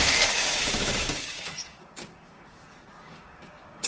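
Starter motor cranking the Mercedes-Benz W123's carburetted petrol engine, which does not catch; the cranking stops about one and a half seconds in, then come a few sharp clicks. The engine fails to start after its carburettor was cleaned and refitted, on a battery the owner says is running low.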